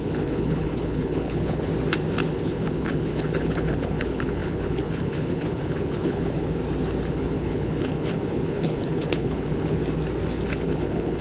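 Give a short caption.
Guinea pig eating a slice of carrot: crisp crunching bites and chewing clicks, scattered in small clusters, over a steady low background hum.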